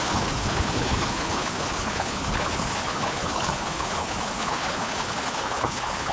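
Steady rushing noise with a low rumble: wind buffeting the microphone mixed with the flow of a nearby stream.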